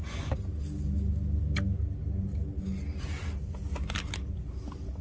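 Light clicks and scrapes as a Gen 1 Prius fuel rail carrying its injectors is handled and set down onto the engine's injector ports, over a steady low background hum.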